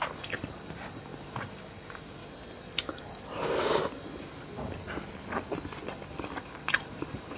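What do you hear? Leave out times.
Close-miked eating by hand: fingers mixing rice on a metal plate, and chewing with scattered mouth clicks and smacks.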